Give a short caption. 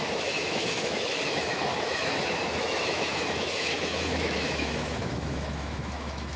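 A passenger express hauled by a WAG-9H electric locomotive passing close at high speed.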